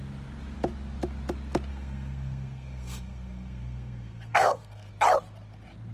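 English bulldog barking twice, two short loud barks less than a second apart, with a third starting at the very end. A few light clicks come before the barks.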